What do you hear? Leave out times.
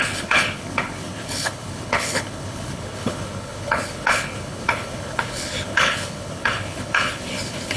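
Chalk writing on a chalkboard: about fifteen sharp, irregular taps of the chalk striking the board, some trailing into short scrapes.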